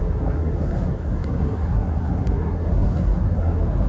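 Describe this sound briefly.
Steady low rumble of a car driving along a smooth road, heard from inside the cabin: engine and tyre noise with no changes in speed.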